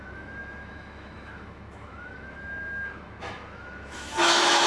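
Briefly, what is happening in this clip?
Truck-mounted crane hoisting a small steel welding table on slings: its motor whines up and falls away in a series of short runs.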